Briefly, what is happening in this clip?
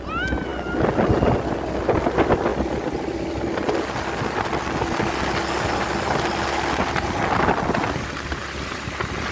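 Wind buffeting the microphone over the rumble of a moving truck and its road noise, heard from the open cargo bed.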